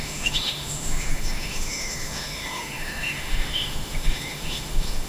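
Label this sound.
bird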